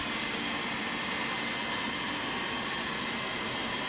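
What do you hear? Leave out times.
Dyna King R7 robot vacuum running, its suction motor giving a steady whirring whoosh.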